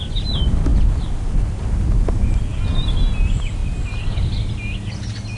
Countryside Birds Lambs Rhos Wales April 8am
All recorded whilst staying in a converted barn in Rhos, Wales. Recorded at 8am. Recorded on my Zoom H4N, there maybe some wind noise in places and maybe a very high flying jet, but mostly it is just the sound of nature. There is a nearby stream in the background too. These are the original uncompressed untreated files.
Hope it is useful to someone
Ambiance, ambience, ambient, atmosphere, bird, birds, birdsong, Countryside, evening, farm, field, field-recording, lambs, nature, sheep, spring, starling, Wales